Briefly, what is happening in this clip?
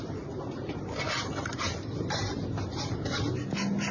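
Open-end spanner clicking and scraping on the nuts of a cast-iron valve block as they are tightened down, with a few sharper metal knocks as the spanner is moved from nut to nut.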